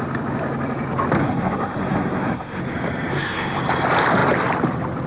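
A motor hums steadily under a loud splash about four seconds in, as a diver in a wetsuit jumps feet-first into the sea.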